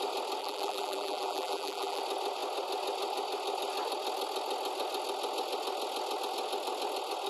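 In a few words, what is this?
tractor engine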